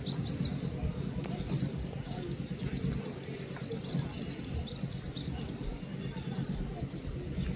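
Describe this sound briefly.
Small birds chirping.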